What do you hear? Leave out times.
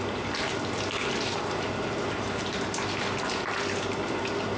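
A bare hand squishing and mixing chicken pieces in wet batter in a glass bowl, giving irregular soft squelches and wet clicks.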